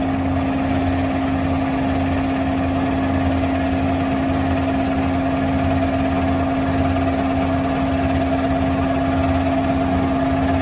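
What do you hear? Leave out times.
Hyd-Mech S-20A Series II horizontal bandsaw running steadily in automatic mode, its hydraulic pump and blade drive humming.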